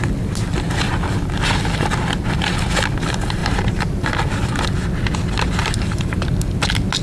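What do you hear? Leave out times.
Hand coffee grinder: scattered light clicks as the grinder is handled.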